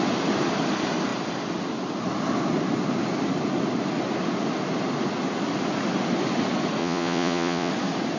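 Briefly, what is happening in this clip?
Surf on a sandy beach.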